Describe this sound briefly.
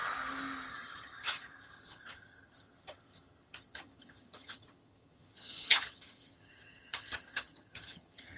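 Tarot deck being shuffled by hand.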